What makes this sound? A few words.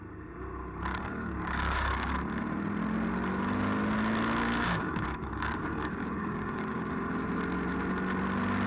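vehicle engine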